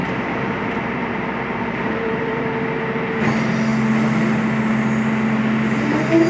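Rear-loader garbage compactor truck's engine running steadily; about halfway it gets louder and its tone changes. Near the end a short rising whine with a knock as the bin lifter takes a wheelie bin.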